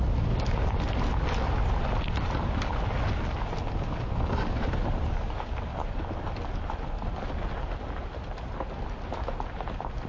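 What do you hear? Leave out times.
A 4x4 driving on a gravel track: a loud, deep rumble of tyres and engine mixed with wind buffeting on the microphone, and loose stones crackling under the tyres.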